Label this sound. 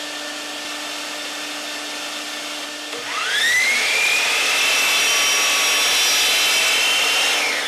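miter saw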